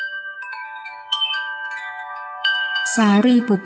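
Chimes struck several times, each bright pitched note ringing on and overlapping the others. A voice starts reciting over them near the end.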